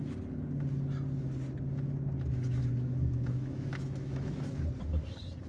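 Four-wheel-drive truck engine running steadily under load, heard from inside the cab, with scattered short knocks and rattles. The engine's steady hum drops away about four and a half seconds in.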